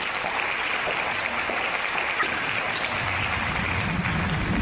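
Audience applause: a steady, dense clatter of many hands clapping, with a deep low sound joining about three seconds in.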